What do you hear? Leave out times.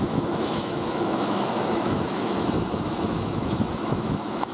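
Steady aircraft engine noise on the ramp, a continuous rush with irregular low buffeting from wind on the microphone.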